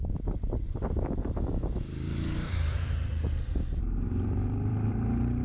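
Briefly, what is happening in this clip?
BMW F850GS's 853 cc parallel-twin engine heard from on board while riding, its pitch rising and falling as it accelerates and changes gear.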